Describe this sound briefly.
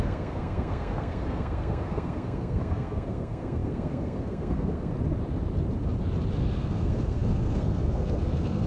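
Wind buffeting the microphone of a camera on a moving bicycle: a steady low rumble.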